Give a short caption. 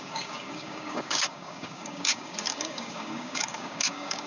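Sharp metallic clinks and taps of a small wrench and steel Proxxon milling clamps against a steel compound table as the clamps are tightened to hold a vise.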